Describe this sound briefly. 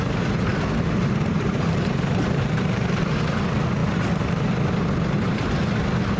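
Small dirt-track sprint car engine, heard from the car's own dash, running steadily at low revs with no revving, as the cars roll slowly in a line.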